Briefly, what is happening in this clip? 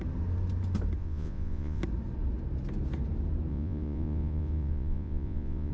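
Car driving on a road, heard from inside the cabin: a steady low rumble of engine and tyres.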